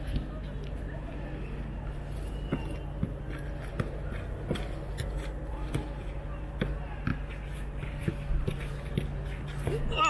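A football being kicked and kept up by players' feet: about a dozen sharp, short thuds at irregular intervals, roughly one a second, over a steady low background hum.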